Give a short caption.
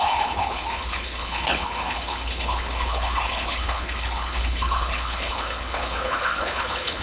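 Hand mashing and mixing a moist sattu filling, roasted gram flour with mustard oil and lemon juice, in a steel bowl: a steady soft squishing rustle.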